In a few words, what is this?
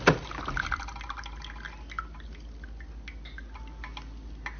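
coffee maker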